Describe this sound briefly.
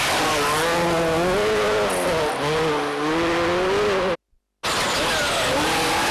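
Rally cars driven flat out on a gravel forest stage, their engines revving hard with the pitch repeatedly climbing and dropping as each car passes. Four short dropouts cut from one car to the next.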